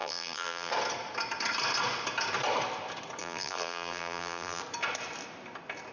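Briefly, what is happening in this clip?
Steel chain and metal clamp clinking and jangling as they are handled and fitted, with scattered sharp metal clicks and knocks.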